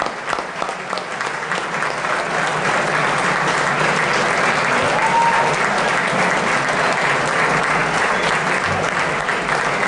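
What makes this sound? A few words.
applause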